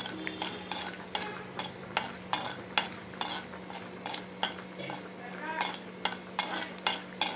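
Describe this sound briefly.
A slotted metal spatula stirring peanuts frying in oil in a metal kadai.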